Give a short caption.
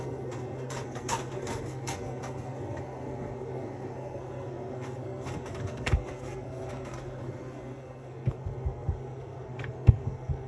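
Steady motor hum, like a running fan.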